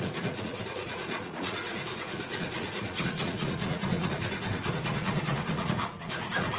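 Hand saw cutting through the boards of a wooden pallet beside its blocks, with steady, unbroken back-and-forth sawing.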